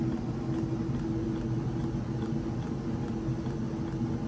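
Inline greenhouse fan running steadily: a constant motor hum with a rush of air.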